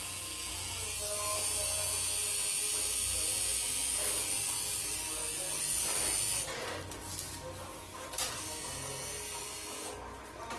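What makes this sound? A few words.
tattoo machine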